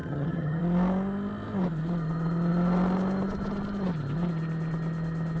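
Yamaha R3's parallel-twin engine under way: revs climb for about two seconds, drop sharply at a gear change, then hold steady with one brief dip in revs a little after three and a half seconds in.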